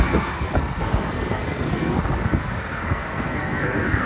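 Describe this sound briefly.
Airbus A320-family jet airliner taxiing, its twin engines giving a steady rumble and whine.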